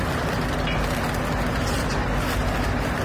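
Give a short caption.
Steady low hum of the baler machinery.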